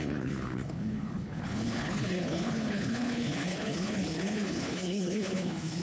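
Several motocross dirt bike engines revving on the track, their pitches rising and falling and overlapping one another.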